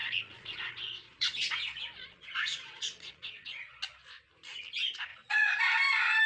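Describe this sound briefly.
Yellow budgerigar chattering and warbling continuously in quick, twittering phrases.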